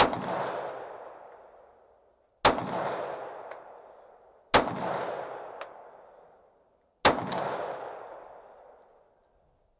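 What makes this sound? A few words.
pistol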